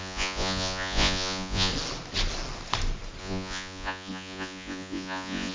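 Scattered small knocks, clicks and rustling at irregular moments in a quiet hall with a seated audience, with a low room rumble beneath.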